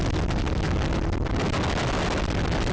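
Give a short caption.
Sport motorcycle engine ridden at speed on a track, heard through heavy wind buffeting on the microphone; the engine's pitch climbs slowly several times under the steady wind.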